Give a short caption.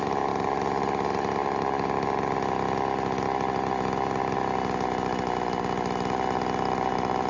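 Two-stroke chainsaw idling steadily while its carburetor adjustment screw is turned with a small screwdriver.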